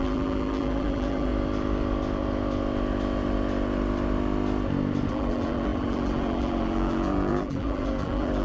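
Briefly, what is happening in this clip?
Yamaha WR450F's single-cylinder four-stroke engine running at road speed.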